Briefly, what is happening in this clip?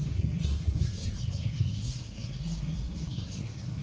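Many small birds chirping in quick, overlapping short calls, over a steady low rumble.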